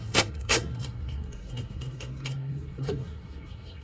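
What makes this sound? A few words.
wiring connectors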